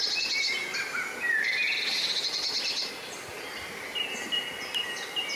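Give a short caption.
Several wild birds singing and chirping, many short rising and falling calls, over a steady rushing noise.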